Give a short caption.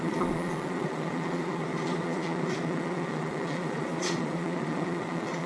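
Steady low hum and hiss of a small kitchen, with a few soft clicks and scrapes from utensils and items being handled at the counter.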